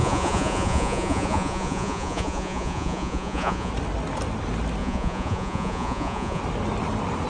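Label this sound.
car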